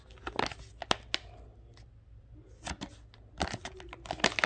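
Plastic dog-treat pouch being torn open and handled: a few sharp rips and crinkles, then a dense run of crackling near the end.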